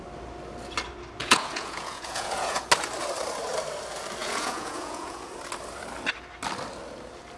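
Skateboard wheels rolling on smooth concrete, with several sharp clacks of the board. The loudest clacks come about one and a half and two and a half seconds in.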